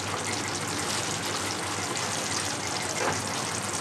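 Thick chicken curry gravy sizzling and bubbling in a pan as a wooden spatula stirs it, with one brief louder scrape about three seconds in.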